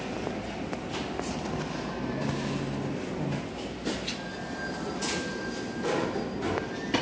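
Restaurant serving-line ambience: a steady hum with scattered clinks and clatter of metal utensils against steel food pans, and a thin high tone held briefly a couple of times.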